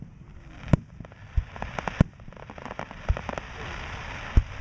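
Aerial fireworks shells bursting, sharp bangs roughly every second or so, two in quick succession near the end. Under them runs a fizzing crackle from the burning stars, strongest in the second half.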